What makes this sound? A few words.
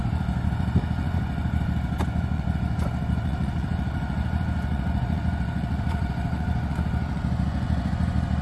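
mower engine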